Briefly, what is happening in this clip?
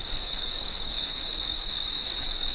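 Crickets chirping.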